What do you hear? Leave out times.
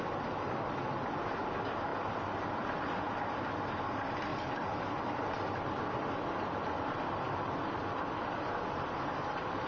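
Traditional olive mill running.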